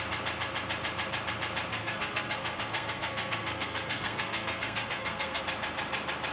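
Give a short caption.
Toyota Hilux common-rail diesel engine idling with a steady, even knock. The injector feedback readings point to a damaged number 1 injector as the cause of the knocking.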